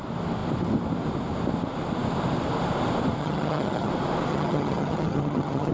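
Wind blowing on the microphone aboard a moving ferry: a steady, gusting rush that sits low, with no distinct events.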